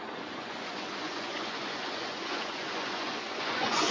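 Steady rushing of a small waterfall spilling over rocks into a creek.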